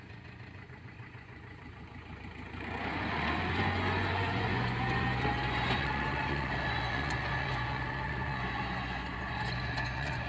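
Iseki NT548F tractor's diesel engine running with its rear rotary tiller and bed-forming plates churning through grassy soil. About two and a half seconds in it gets much louder, the engine's pitch rising a little, and stays loud and steady.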